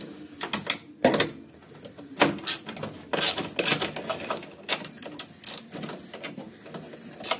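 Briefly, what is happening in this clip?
Hand tools clicking and clattering on the metal fittings of a washing machine's drive motor as it is unbolted: irregular sharp clicks.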